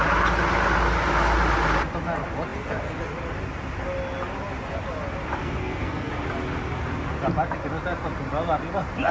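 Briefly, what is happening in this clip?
A utility truck's engine runs steadily under the lineman as he works the hot stick.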